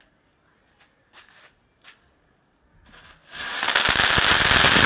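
A few faint clicks, then about three and a half seconds in a firecracker laid on its side catches and fizzes loudly with a dense crackle of sparks. It spins on the ground like a chakri ground spinner instead of burning as meant.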